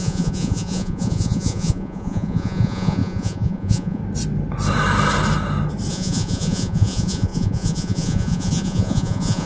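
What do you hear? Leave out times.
Fingers and palm rubbing over paper, blending pastel colour: a faint, continuous scratchy rubbing broken by short pauses.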